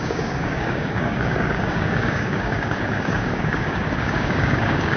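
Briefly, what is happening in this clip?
Steady hubbub of a crowd in a large railway station concourse: many people walking and talking at once, with scattered footsteps and small clicks.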